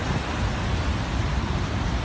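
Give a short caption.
Water gushing from the open gates of a concrete dam spillway and crashing over rocks below: a steady, loud rush of whitewater.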